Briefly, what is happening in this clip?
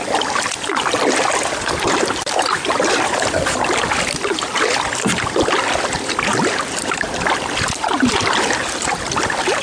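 Kayak paddling on calm river water: the paddle blades dip and splash at an irregular pace, with water dripping off them.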